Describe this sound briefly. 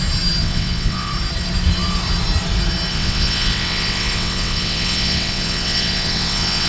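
Twin Rolls-Royce Tay turbofans of a JASDF U-4 (Gulfstream IV) running at low power as it taxis: a steady jet whine over a low rumble.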